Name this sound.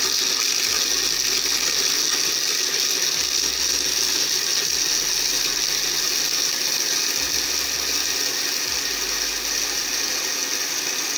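blender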